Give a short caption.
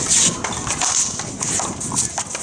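Irregular sharp knocks of a paddleball game: the ball striking paddles, the wall and the concrete court. People's voices talk throughout.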